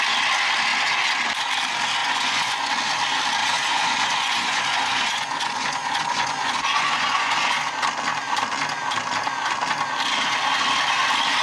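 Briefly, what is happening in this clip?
Battery-powered Spider-Man escalator track toy running.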